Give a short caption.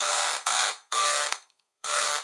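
Small DRSSTC Tesla coil firing sparks from its breakout wire.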